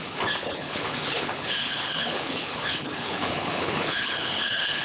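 Cedar shake mill machinery running loudly: a continuous din with a high whine that comes and goes twice, and a few sharp knocks.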